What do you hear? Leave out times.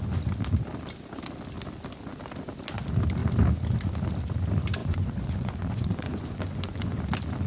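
Wood fire burning in a fireplace: a steady low rumble of flames with scattered sharp crackles and pops.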